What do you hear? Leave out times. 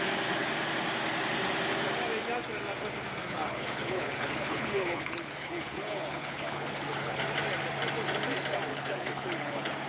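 Diesel engine of a heavy-haul Iveco tractor unit running steadily as the truck moves at walking pace with its oversize load.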